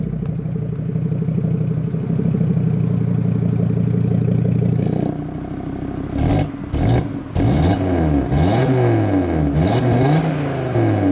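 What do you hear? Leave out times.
A 2016 Audi TT RS's turbocharged 2.5-litre five-cylinder, breathing through an aftermarket EGO-X exhaust, revved while parked.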